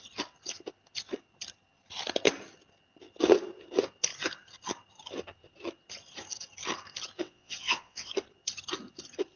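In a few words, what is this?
freezer frost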